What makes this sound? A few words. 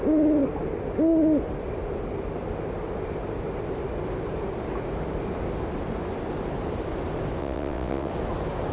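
owl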